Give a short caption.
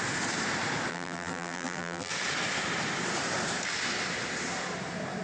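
Ice hockey game noise in a rink.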